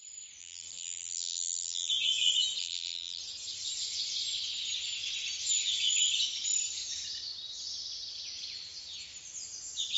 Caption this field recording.
Redwings and other birds on a small bog island with mixed forest.